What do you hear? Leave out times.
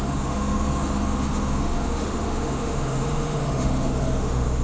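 Camper van's engine droning steadily with road noise, heard from inside the cab while driving.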